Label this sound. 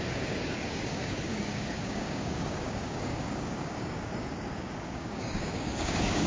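ocean waves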